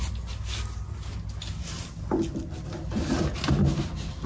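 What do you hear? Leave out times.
Irregular knocks, clicks and rustles of close handling and movement at a door in a small room, with leash and collar hardware among them; a few louder knocks stand out.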